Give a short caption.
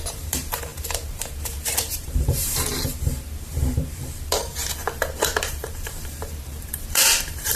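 Plastic parts of a mini desktop vacuum cleaner being handled and fitted together.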